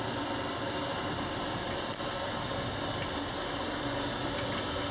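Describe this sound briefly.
A boat's motor running steadily under way, mixed with a rushing wash.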